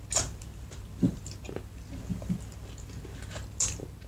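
A child chewing soft gummy candy, with scattered short wet mouth clicks and small handling noises. The two sharpest clicks come about a third of a second in and just before the end.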